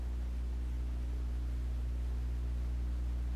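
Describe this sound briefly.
Steady low hum with several even tones held unchanged, like a motor or engine running at a constant speed.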